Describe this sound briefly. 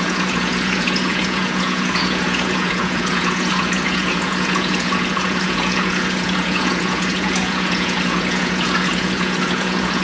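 Aquarium water bubbling and trickling steadily from the tank's aeration and filter, over a steady low hum.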